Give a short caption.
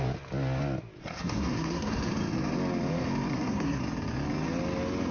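Dirt bike engine being ridden hard.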